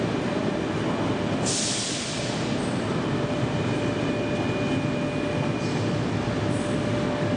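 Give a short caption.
Passenger train of Corail coaches hauled by a CP series 5600 electric locomotive rolling past through the station, a steady heavy rumble of wheels on rails with thin wheel squeal.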